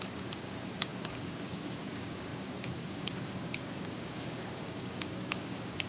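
Knitting needles clicking against each other as stitches are worked: about ten faint, sharp clicks at irregular intervals over a steady low hum.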